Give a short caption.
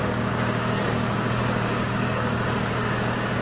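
Tractor diesel engine running at a steady pace while the tractor travels with its seed drill in tow.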